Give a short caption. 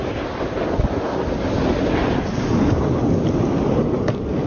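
Wind rushing over an action camera's microphone while riding a snowboard downhill, with the hiss and scrape of the board's edges on packed, groomed snow. The rush swells and dips as the rider turns.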